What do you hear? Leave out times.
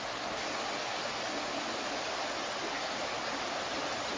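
Water fountain splashing steadily: falling water as a continuous, even rush.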